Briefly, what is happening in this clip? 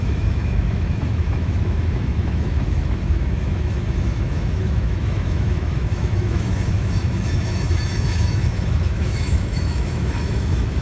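Train rolling past with a steady, heavy rumble of wheels on rail.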